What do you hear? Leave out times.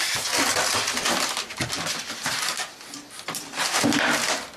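Styrofoam packing blocks scraping and rubbing against a metal generator case as they are pulled off, with irregular handling noise and a few sharp knocks.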